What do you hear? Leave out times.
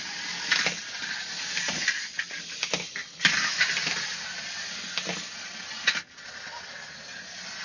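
Clockwork motors of small plastic Z Windups toy cars whirring as they run across a tabletop, with scattered clicks and knocks as the toys flip and tumble. The whir dips and picks up again several times as the toys wind down and are set off again.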